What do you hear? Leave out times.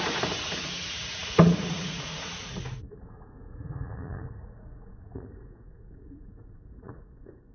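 Six-person liferaft inflating.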